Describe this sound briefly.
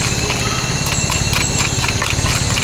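Wooden pestle knocking and grinding a spice paste in a mortar.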